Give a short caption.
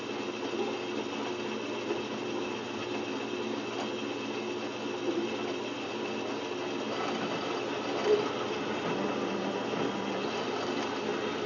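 Metal lathe running under cut, drilling out the bore of a metal pulley with a large drill in the tailstock: a steady machine hum and whine from the motor and headstock gearing.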